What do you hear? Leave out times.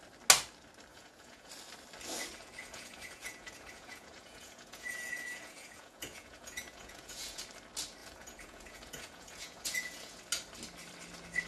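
Cooking utensil clinking and knocking against a wok while stirring chow mein.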